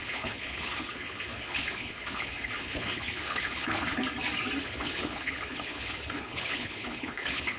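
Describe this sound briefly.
Kitchen tap running into a stainless steel sink while country-style ribs are rinsed under the stream, with scattered light knocks and clatter.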